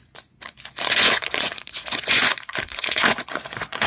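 A trading card pack's wrapper being torn open and crinkled by hand, in irregular bursts of crackling.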